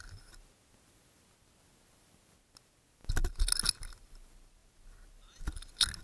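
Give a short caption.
A camera in a waterproof housing knocking, clinking and scraping against a boat's hull, with splashing as it goes into the sea on the fishing line. The knocks come in three irregular bouts.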